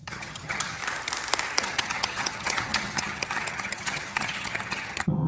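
Audience applauding for about five seconds. Near the end the clapping cuts off abruptly and a held low chord on a keyboard begins.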